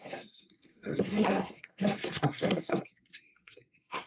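Hands opening a rigid cardboard album box and sliding out the paper booklet inside. There are two spells of cardboard and paper rubbing and scraping, with small knocks, and a short knock near the end.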